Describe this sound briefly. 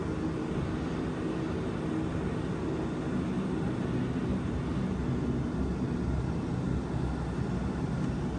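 Bombardier Q400's turboprop engines and propellers running, heard from inside the cabin while the plane moves on the ground.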